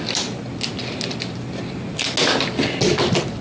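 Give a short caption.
Plastic clothes hanger clicking and clattering, with cloth rustling, as a T-shirt is taken off it.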